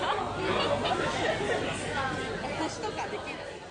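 Several people chatting, with laughter; the voices fade away toward the end.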